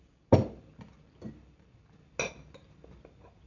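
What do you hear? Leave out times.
Tableware clinking and knocking.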